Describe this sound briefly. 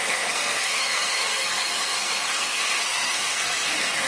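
A power tool runs steadily, and for much of the time a random orbital sander hums on plywood.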